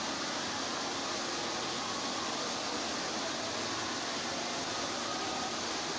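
Indoor mall fountain running: a tall central water jet and a ring of smaller jets splashing into the basin, a steady rush of falling water.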